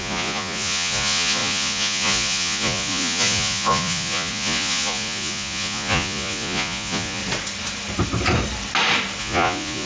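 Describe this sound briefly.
A chopped vegetable mixture is frying and sizzling in a sauté pan while being stirred.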